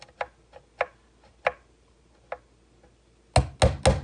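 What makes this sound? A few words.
hammer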